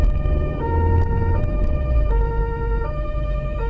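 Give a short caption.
German two-tone emergency vehicle siren (Martinshorn) alternating steadily between a lower and a higher tone, heard from inside the vehicle's cabin. The vehicle's engine and road rumble run underneath.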